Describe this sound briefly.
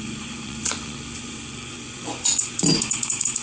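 Buttons of an old Carefree Access Systems door-entry keypad pressed with faint clicks.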